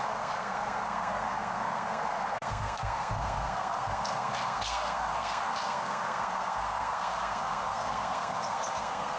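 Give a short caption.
Footsteps crunching in dry leaf litter in a few short runs.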